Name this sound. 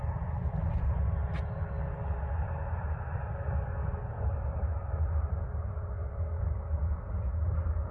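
ambient rumble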